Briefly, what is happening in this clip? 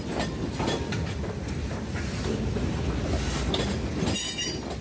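Freight cars of a long manifest train rolling past close by, their steel wheels clacking over the rail joints in a steady run.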